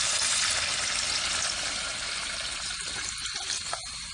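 Hot water poured in a stream into an aluminium pot of chicken and onion frying in fat. The sound slowly fades and thins out toward the end.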